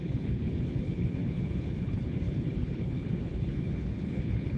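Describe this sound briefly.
Steady cabin noise of a jet airliner in flight, heard from a passenger seat: a deep, even rumble of engines and rushing air with a faint high whine running over it.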